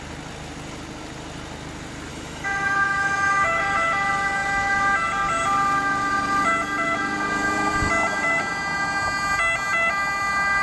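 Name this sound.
siren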